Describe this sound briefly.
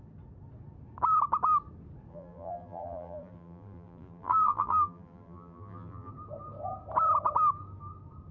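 Zebra dove (perkutut) cooing.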